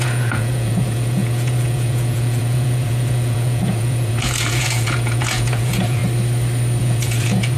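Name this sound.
room hum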